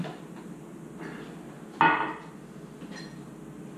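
A metal flour sifter worked over a stainless steel mixing bowl: faint rasping and small clicks, then one loud ringing metal clank about two seconds in as the sifter knocks against the bowl.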